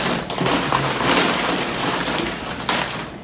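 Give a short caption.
Crinkling of plastic snack-chip bags and the rattle of crunchy chips being shaken out of them into glass dishes, a dense crackle throughout.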